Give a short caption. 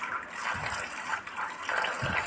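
Water pouring in a thin stream from a water purifier's plastic tap into a steel bowl of soaked chickpeas, splashing as a hand swishes the chickpeas to rinse them.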